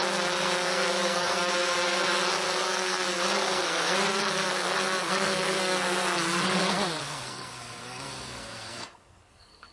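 A DJI Mavic 2 quadcopter hovering close by, its propellers giving a steady multi-toned whine that wavers in pitch as it is manoeuvred. About six and a half seconds in, the pitch falls as the motors slow while it is brought down into the hand. The motors stop about eight and a half seconds in.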